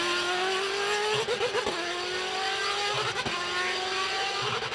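Williams Formula 1 car's V8 engine pulling away, its note climbing in pitch and dropping with each upshift, three times, with a short crackle at each shift.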